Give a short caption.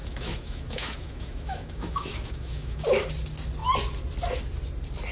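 A puppy giving a string of short, high yips and whines at its own reflection in a mirror, with sharp clicks of its claws scrabbling on a wooden floor.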